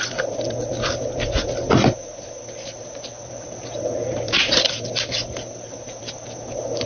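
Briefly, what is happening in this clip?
Scattered sharp clicks and taps, some in quick clusters, as hands handle plastic containers and squeeze slime out over a glass bowl, over a faint steady hiss.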